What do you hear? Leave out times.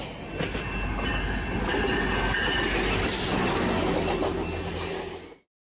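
GO Transit commuter train passing: bi-level passenger coaches rolling by with wheels clacking over rail joints over a low diesel locomotive drone.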